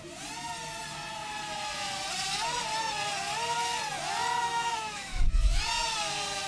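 Fly Blocks DIY hexacopter drone in flight, its six small motors and propellers whining, the pitch rising and falling as it manoeuvres. A dull low thump about five seconds in.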